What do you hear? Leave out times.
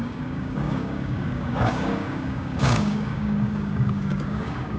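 Dodge Challenger R/T's 5.7-litre Hemi V8 running at low revs in slow traffic, heard from inside the cabin. Its pitch sags and climbs a few times with speed, and a few short sharp noises sound over it.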